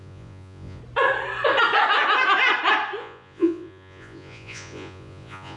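Loud laughter for about two seconds, starting about a second in, followed by a short vocal sound and a few faint clicks.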